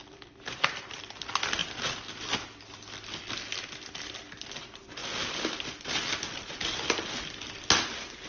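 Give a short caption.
Plastic bag crinkling and rustling as a tool is unwrapped from it, with cardboard packaging shifting.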